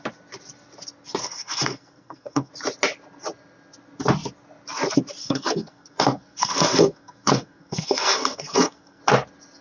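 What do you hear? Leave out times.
A cardboard case being cut open and its card boxes taken out and stacked: scraping, rustling and a string of knocks.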